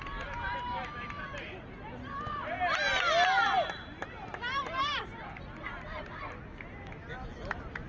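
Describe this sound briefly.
Women's voices shouting and calling out during play, many short high-pitched calls overlapping one another.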